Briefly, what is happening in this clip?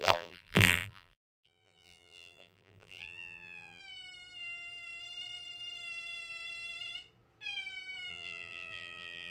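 A cat yowling in two long, drawn-out calls.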